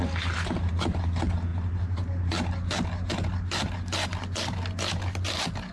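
Kitchen knife slicing through a white onion held in the hand, a quick run of short crisp cuts, about two to three a second, over a steady low hum.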